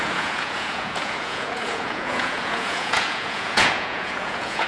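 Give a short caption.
Ice hockey play: skate blades scraping the ice and steady rink noise.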